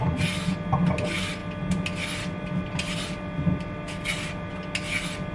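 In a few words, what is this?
vegetable peeler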